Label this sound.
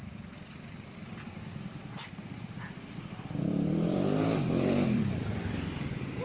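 motorcycle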